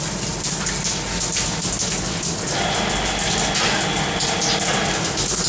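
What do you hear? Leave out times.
Shower running: spray falling on a person and a tiled floor, a steady hiss full of small splashes and drips.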